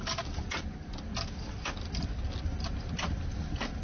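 Inside a 4x4 pickup's cab crawling slowly over rocks: a steady low rumble of engine and tyres, with the ignition keys jingling and clinking against the steering column at irregular moments, about every half second, as the truck rocks over the stones.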